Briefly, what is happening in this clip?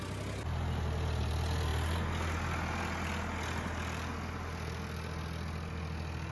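A farm tractor's diesel engine runs steadily under load while pulling a tillage implement across soft soil, a continuous low hum.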